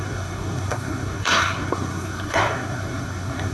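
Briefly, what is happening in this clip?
A metal spoon and a sauce bottle clinking against a ceramic bowl: a few short, sharp clinks.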